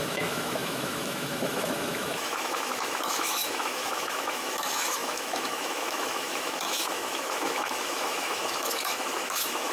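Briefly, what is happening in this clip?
Scattered clinks and knocks of a utensil against a stainless steel stockpot of boiling broth while the scum is skimmed off.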